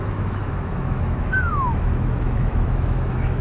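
Car driving through city traffic with a window down: steady engine and road noise. Just before the midpoint, a single short squeak slides down in pitch.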